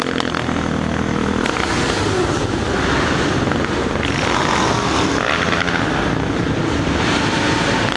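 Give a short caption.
Motorcycle engines of a group of bikes riding together, heard from the rider's helmet: engine pitch rises and falls several times as the bikes speed up and ease off.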